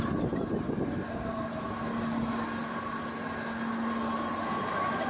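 Spinning-disc fairground thrill ride running: a steady, loud mechanical rumble from its drive and rotating platform. A low motor hum holds from about a second in until near the end.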